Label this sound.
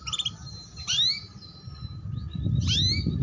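canary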